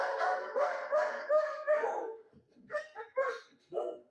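Dog barking: a rapid run of barks for the first two and a half seconds or so, then three or four single barks.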